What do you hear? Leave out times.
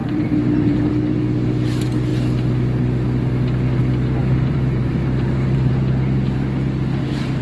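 Car engine and road noise heard from inside the cabin of a moving car.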